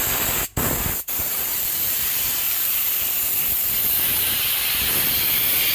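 Steam gun of a mobile steam car-wash unit hissing steadily as it jets steam onto leather car seats, cutting out twice for a moment about a second in.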